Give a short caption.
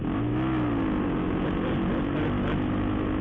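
Sport motorcycle engine running at cruising speed, with wind rushing on the helmet camera's microphone.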